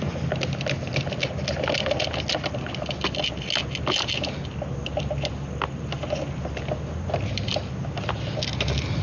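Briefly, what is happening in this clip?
Irregular small metallic clicks and scrapes of a screwdriver turning the terminal screws on a GFCI receptacle, with the outlet's metal strap and wires clinking as it is handled.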